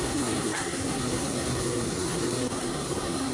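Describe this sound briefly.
Steel muffler tubes clanking and knocking as they are handled and worked at a shop machine, over a steady machine hum.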